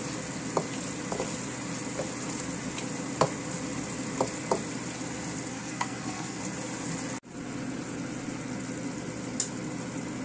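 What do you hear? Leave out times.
Wok of fried fish and sambal sauce sizzling and simmering on the stove: a steady sizzle.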